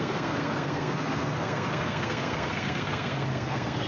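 Batter-coated brinjal bajji deep-frying in a large wok of hot oil: a steady sizzle over a low, steady rumble.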